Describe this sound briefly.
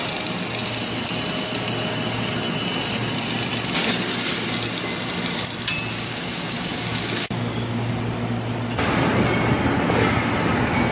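LPG cylinder factory machinery running: first while a cylinder turns in its fixture and its seam is submerged-arc welded.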